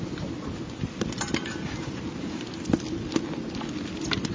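Scattered small clicks and light knocks of a plate, bowl and garnish being handled, over a steady low rumble.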